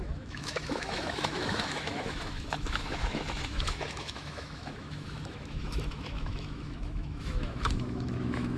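Shallow seawater sloshing and splashing around anglers wading in waders, with scattered small splashes and clicks.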